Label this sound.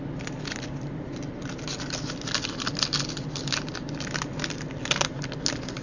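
card pack wrapper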